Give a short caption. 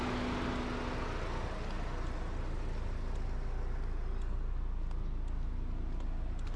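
Steady low vehicle rumble.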